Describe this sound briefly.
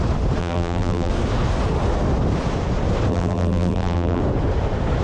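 Strong wind buffeting the camera's microphone, a loud, steady rumble.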